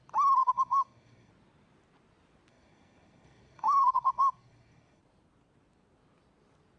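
Male zebra dove singing to a female: two short phrases about three and a half seconds apart. Each is a rising first note followed by a quick run of staccato coos.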